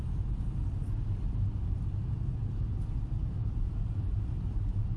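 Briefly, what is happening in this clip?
Steady low rumble of a vehicle driving along a road, engine and tyre noise heard from inside the cabin.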